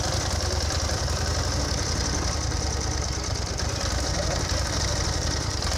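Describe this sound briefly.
1930 BSA 770 cc V-twin motorcycle engine running steadily while the bike is ridden along the road. Its sound dips briefly a couple of times.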